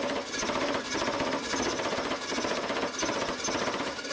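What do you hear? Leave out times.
Pneumatic power hammer (air hammer) pounding red-hot steel in rapid, continuous blows with a metallic ring, drawing out and widening the blade of an axe being forged from an old mason's hammer.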